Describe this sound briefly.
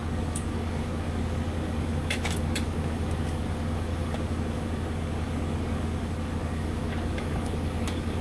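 A steady low machine hum runs throughout, with a few scattered light metallic clicks and taps as a metal brake line is handled and bent by hand.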